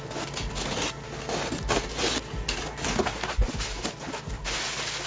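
Large cardboard shipping box being opened: a box cutter slitting the packing tape, the cardboard flaps pulled open, and packing paper rustling as a hand reaches in. Irregular crackles and scrapes, with two longer rustles.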